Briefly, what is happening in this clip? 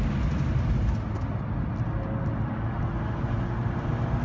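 2015 Volkswagen GTI's turbocharged 2.0-litre four-cylinder running hard on track, heard from inside the cabin with tyre and wind noise. Its pitch rises as it accelerates.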